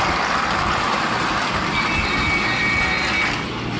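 Battery-powered toy trains running on plastic track: a steady whirr of small motors and wheels, with a thin high whine from about halfway through that stops near the end.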